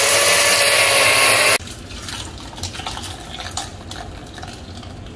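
Electric hand blender running in a pot of butter chicken gravy, a steady whir that cuts off suddenly about two seconds in. Then thick gravy is poured through a plastic mesh sieve into a bowl, a faint pouring and dripping with a few light taps.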